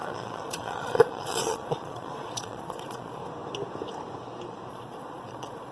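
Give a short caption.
Someone biting into a microwaved bean, rice and cheese burrito and chewing it.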